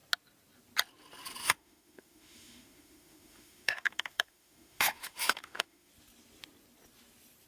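A Cimarron 1886 lever-action rifle being loaded with .45-70 cartridges pushed one by one through the spring-loaded loading gate in its receiver. It makes a string of irregular sharp metallic clicks and clacks of brass against steel, in small clusters.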